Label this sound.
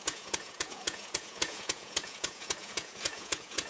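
drag saw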